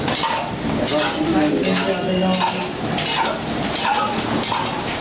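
Aluminium idli plates and steamer pots clinking and clattering as the steamed idlis are unloaded and a stand is set into the steamer, over a steady hiss.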